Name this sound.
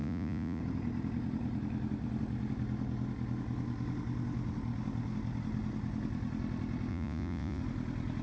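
motorcycle engine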